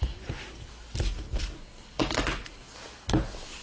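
A trading card being slid into a rigid plastic top loader and set down on a table: a string of small clicks and taps, the loudest about three and a half seconds in.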